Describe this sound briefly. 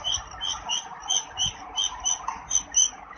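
Bulbul nestling begging.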